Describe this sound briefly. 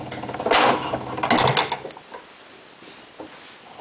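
Scattered clicks and knocks.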